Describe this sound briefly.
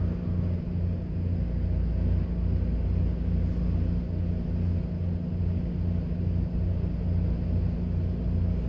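Straight razor scraping through lathered stubble, faint crisp scratching in short runs of strokes, over a steady low hum.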